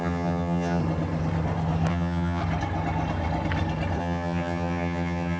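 The factory Super Red Ram V8 of a 1957 Dodge Coronet idling steadily, heard at its dual exhaust outlets in the rear bumper.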